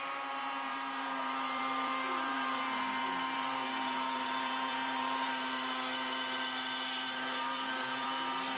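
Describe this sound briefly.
Wood router on a homemade CNC machine running steadily with a high, even motor whine while it routes the outline of a wooden guitar body, with faint tones sliding up and down as the machine moves.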